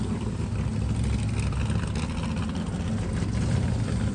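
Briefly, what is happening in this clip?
Off-road race prerunner truck's stock 4.0-litre engine running at a low, steady idle.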